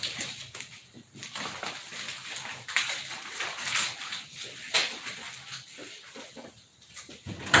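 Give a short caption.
Hands taping up a model airplane fuselage: masking tape pulled, pressed on and handled.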